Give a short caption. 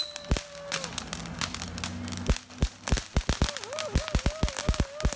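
Ground fountain firework burning, crackling with many sharp pops throughout. Whistling tones come and go over the crackle.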